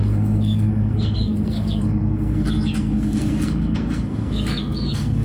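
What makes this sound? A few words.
chick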